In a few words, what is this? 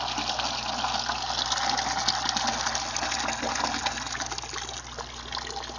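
water pouring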